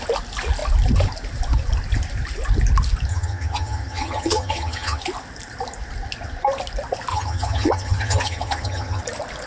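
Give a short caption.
River water trickling, with many scattered small clicks and splashes.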